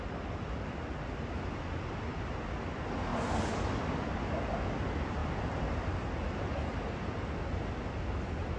Soundscapes > Urban
Two Subway Train passing overhead on the Manhattan Bridge. I use this sound as background sound for videos set in a city.
Bridge, Cinematic, Free, Locomotive, Manhattan, Motorway, Movie, Passing, Public, Ride, Subway, Trains, Transport, Transportation